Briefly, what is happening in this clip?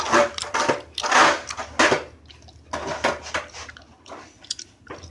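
Skateboard on rough concrete.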